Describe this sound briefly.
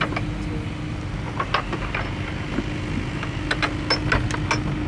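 Irregular sharp knocks and clicks, a dozen or so and unevenly spaced, over a steady low hum.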